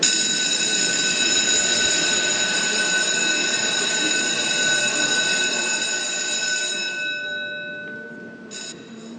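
Electric school bell ringing continuously for about seven seconds, starting abruptly and then fading out, with a brief second ring near the end.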